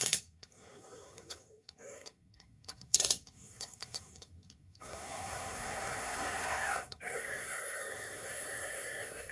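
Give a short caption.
Double E 561 RC excavator's electric gear motors: a few light clicks.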